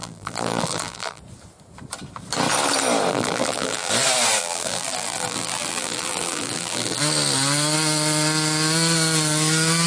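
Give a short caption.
Two-stroke chainsaw running at high revs and cutting through a log.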